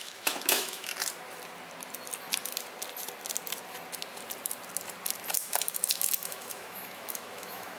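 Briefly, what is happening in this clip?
Plastic blister pack of a microSD card being opened and handled.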